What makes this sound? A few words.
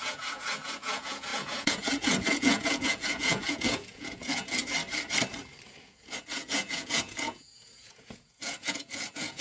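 hand saw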